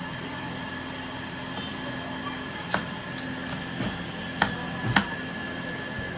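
Chef's knife slicing green chillies on a cutting board, a handful of sharp, irregularly spaced knocks of the blade against the board starting about 3 seconds in, over a steady background hum.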